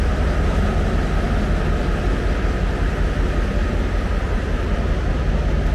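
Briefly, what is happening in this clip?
Loud, steady diesel drone of a train standing at the platform, from its power van's generator running and its diesel locomotive idling. It is a deep, even hum with a thin steady tone above it.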